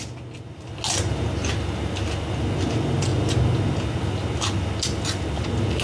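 A crisp kerupuk (fried cracker) crunching between the teeth as it is bitten and chewed: loud crunches at the start and about a second in, fainter crunching of chewing in between, and another loud bite near the end.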